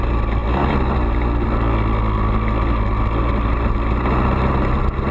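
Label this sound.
dirt bike engine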